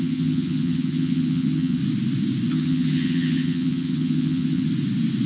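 Steady background noise of the recording: a low hum-like rumble with a faint hiss above it, broken once by a short sharp click a little over two seconds in.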